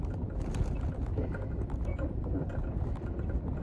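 Steady low rumble of a bicycle being ridden along an asphalt street: tyre and road noise mixed with wind on the microphone.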